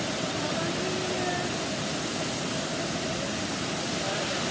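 Steady rushing of a waterfall's cascading water, an even noise that does not change, with faint voices of other people behind it.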